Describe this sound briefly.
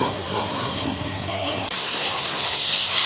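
Numatic Hetty cylinder vacuum running with its crevice tool drawn along carpeted stairs: a steady motor hum under a rushing suction hiss that changes as the nozzle is pressed to and lifted off the carpet, with quick clicks and rattles as small plastic pieces are sucked up the hose.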